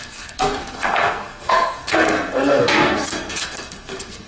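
Rigid styrofoam form pieces rubbing and squeaking against each other as they are pulled apart and set down on a workbench, with several sharp knocks, the loudest about two seconds in.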